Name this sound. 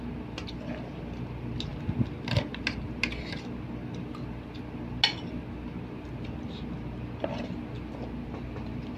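cutlery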